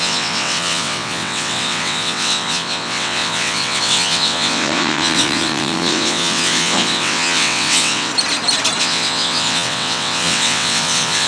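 Dense, continuous chatter of many bird calls from a huge flock of small dark birds swirling overhead. A vehicle's engine hum rises about four and a half seconds in and fades a few seconds later.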